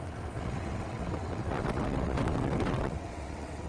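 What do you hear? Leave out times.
Sidecar motorcycle's engine running steadily on the road, under heavy wind and road noise.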